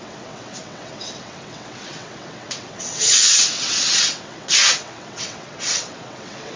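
Got2b aerosol hairspray hissing from the can in short bursts onto a wig cap: one long spray about two and a half seconds in, then a short burst and a few brief puffs.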